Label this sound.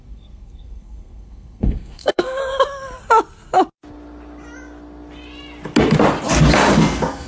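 cat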